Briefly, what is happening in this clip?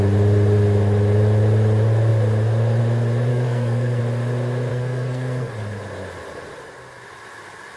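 1996 Toyota Camry TRD wagon's four-cylinder through a home-made straight-pipe exhaust that keeps the cat and resonator.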